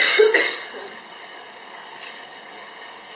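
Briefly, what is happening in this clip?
A cough.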